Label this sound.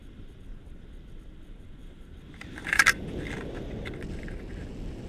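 wind noise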